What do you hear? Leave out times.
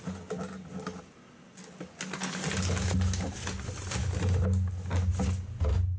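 Quick irregular clicks, small knocks and rustling from hands working on wiring and parts inside a sheet-metal toaster oven, with bursts of low rumbling handling noise close to the microphone.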